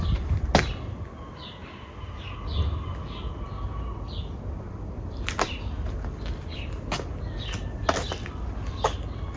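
Small birds chirping in short, repeated high notes, with several sharp clicks at irregular spacing over a faint low rumble.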